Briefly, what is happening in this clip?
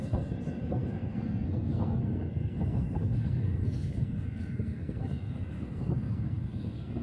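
BNSF double-stack intermodal freight train's well cars rolling past close by: a loud, steady rumble of steel wheels on the rails, with faint clicks now and then.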